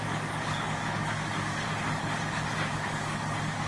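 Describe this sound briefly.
Engine of a heavy wood chipper running steadily at constant speed, a low, even drone with no let-up.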